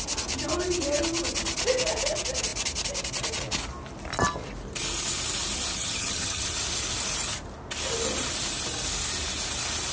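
A scouring pad scrubbing rust off steel pliers in quick, even strokes, about six or seven a second. After a sharp click, a loud steady hiss follows, stopping abruptly for a moment and then starting again.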